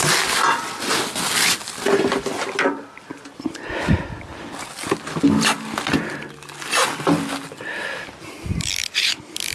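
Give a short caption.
Clear plastic wrapping crinkling and rustling as a new wood chipper is unpacked, with cardboard packing being handled and a few sharp knocks.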